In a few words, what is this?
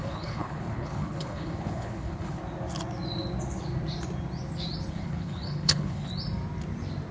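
bird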